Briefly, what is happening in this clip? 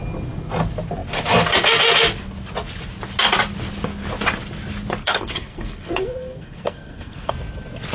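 Cordless drill driving screws into wooden wall battens in several short bursts, with knocks and handling noise in between.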